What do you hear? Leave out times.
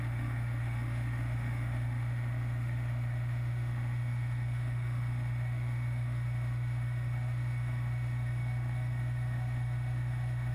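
Kawasaki Vulcan 900's V-twin engine running at a steady, unchanging pitch, with an even rush of wind noise over it.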